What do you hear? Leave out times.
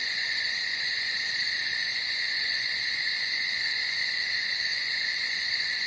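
Night-time chorus of many small calling animals, a steady, unbroken high-pitched sound.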